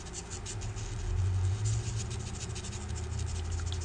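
Marker tip colouring on cardstock in quick, light scratchy strokes, over a low steady hum.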